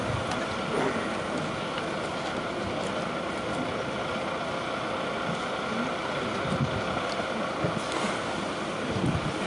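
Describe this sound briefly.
Steady outdoor background noise at a ballpark.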